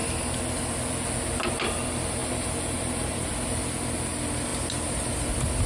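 A steady low mechanical hum, with a few sharp clicks of small tools and carburetor parts knocking on a stone surface. The loudest is a double click about a second in.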